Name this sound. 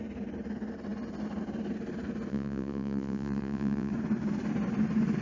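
steam train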